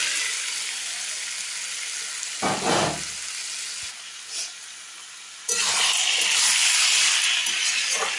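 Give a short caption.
Chicken frying in hot oil in a kadai as it is stirred with a metal spatula.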